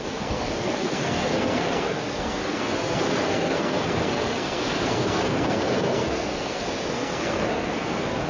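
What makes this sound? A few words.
sea waves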